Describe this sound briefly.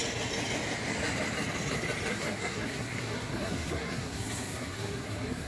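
Intermodal freight train's cars rolling past at speed: a steady rumble and clatter of steel wheels on the rails.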